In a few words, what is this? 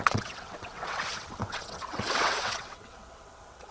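rustling grass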